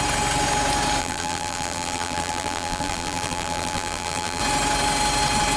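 Diesel buses idling at a bus station: a steady engine drone with a constant high whine over it.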